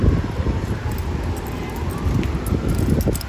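Outdoor ambience with a steady low wind rumble on a phone microphone and irregular soft thumps from walking and handling the phone.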